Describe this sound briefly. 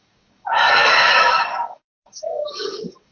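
A person breathing audibly and deeply in a steady rhythm during yoga practice.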